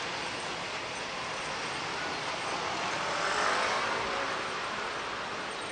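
A car passing by on the road, its noise swelling to a peak about three and a half seconds in and then fading, over a steady hiss.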